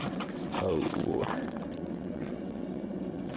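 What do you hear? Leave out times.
Yellow padded bubble mailer crinkling and tearing as it is pulled open by hand.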